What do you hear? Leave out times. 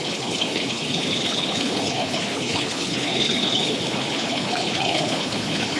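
Steady, even rushing outdoor background noise, like a faint hiss or distant flow, with no clear rhythm or single event.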